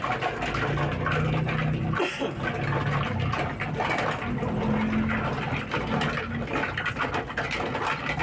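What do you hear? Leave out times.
Tap water running into a bowl of green mussels in a sink as they are rinsed by hand.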